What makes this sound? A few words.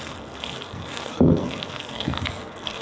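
bird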